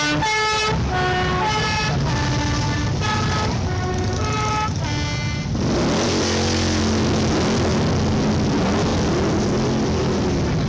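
Harley-Davidson V-twin touring motorcycles rumbling past at parade pace, close enough to overload the microphone. Over the first half, a tune of short, steady notes plays above the engines. About six seconds in, the tune gives way to a louder, rougher wash of engine noise.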